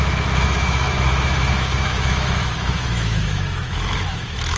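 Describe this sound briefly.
T-40AM tractor's air-cooled diesel engine running steadily as it pulls a potato hiller along the rows, growing gradually quieter as the tractor moves away.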